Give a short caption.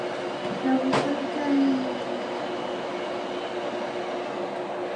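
A young child rummaging among books on a shelf: scattered knocks and rustles of handled books, with a few short wordless child vocal sounds, over a steady low hum.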